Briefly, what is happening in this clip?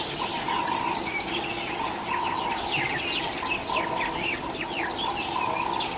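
Bush ambience: a steady high-pitched insect drone with scattered bird chirps.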